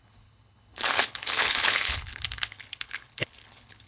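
Strip of sealed plastic diamond-painting drill packets crinkling as it is handled. A loud spell of crinkling starts about a second in and lasts about a second and a half, followed by a few light crackles.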